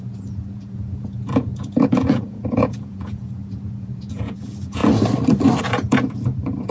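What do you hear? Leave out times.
Large fabric shears snipping through felt.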